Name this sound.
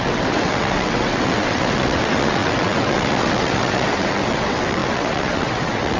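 ocean waves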